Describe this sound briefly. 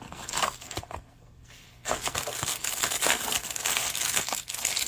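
A cardboard hanger box of Donruss Optic football cards being opened and the plastic wrapping around the card stack crinkled and pulled off.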